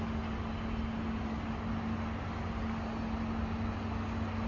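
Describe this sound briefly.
Steady outdoor urban background noise with a constant low hum.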